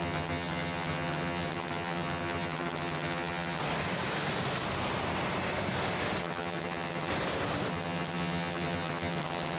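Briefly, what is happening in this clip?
Multi-level auto-rack freight cars rolling past: a steady, loud rumble and clatter of steel wheels on rail.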